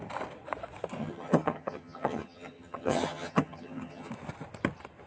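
Handling noise from a phone being moved about: a run of irregular knocks and clicks, unevenly spaced.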